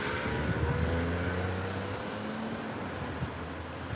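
A motor vehicle passing on the street: a steady rushing noise with a low engine hum whose pitch climbs slowly, fading toward the end.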